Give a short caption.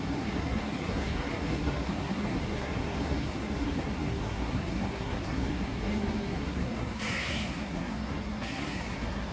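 Seoul Line 1 rheostat-control electric train passing close by.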